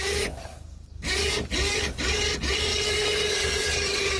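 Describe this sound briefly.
Rino 3000 lb electric winch hauling a wild boar carcass, its motor whine starting and stopping in several short jogs.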